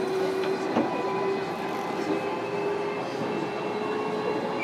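Cabin running sound of a JR Kyushu 305 series electric train's motor car: the traction motors whine in a steady tone that rises slowly in pitch, over a constant rumble of wheels on rail. There is a sharp knock about half a second in.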